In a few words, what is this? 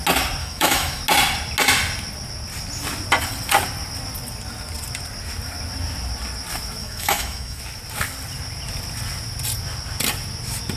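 hand saw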